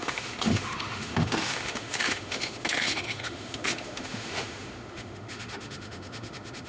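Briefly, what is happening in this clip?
Nail file rubbing back and forth across fingernails.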